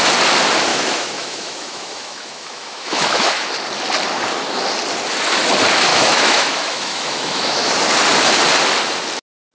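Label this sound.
rushing noise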